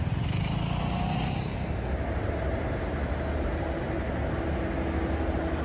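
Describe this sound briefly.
City street traffic.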